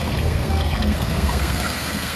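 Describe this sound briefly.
Steady rush of running water.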